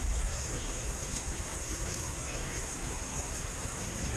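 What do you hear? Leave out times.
Outdoor garden ambience.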